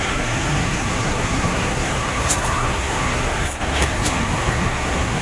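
Steady outdoor city ambience: a low hum of road traffic, with a few short sharp clicks, the loudest about three and a half seconds in.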